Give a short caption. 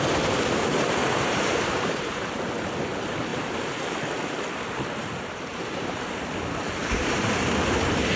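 Small ocean waves breaking and washing up over sand and rounded rocks at the shoreline, the wash rising and falling in long surges, with wind buffeting the microphone.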